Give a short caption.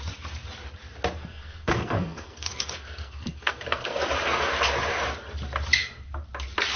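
Water pouring and splashing from plastic jugs onto a wet floor, mixed with knocks and rattles of the jugs being handled.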